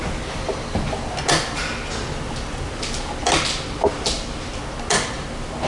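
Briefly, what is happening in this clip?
About five sharp clacks, spread unevenly: chess pieces set down on a wooden board and the buttons of a mechanical chess clock pressed in turn as the two players move in a fast game.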